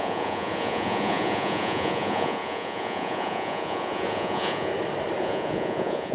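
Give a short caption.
Passenger train running past close by, its wheels clattering over the rail joints.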